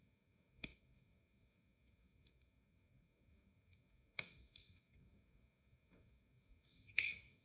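Three sharp metallic clicks, each with a short ring, as a small titanium balisong utility knife is opened and pocket knives are handled; the second and third clicks, about half a second in and near the end, are the loudest.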